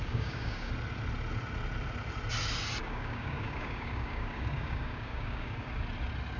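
Steady low rumble of background noise, with one short burst of hiss lasting about half a second, about two and a half seconds in.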